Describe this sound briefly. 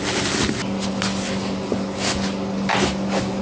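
Steady low hum of a Miller packaged air-conditioning unit heard through a register.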